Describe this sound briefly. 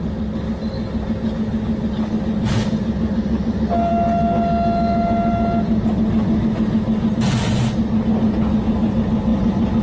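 Diesel locomotive approaching, its engine running with a steady low drone that grows louder as it comes closer.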